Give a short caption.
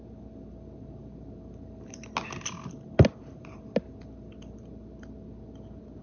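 Small plastic parts clicking and knocking as they are handled and pressed together.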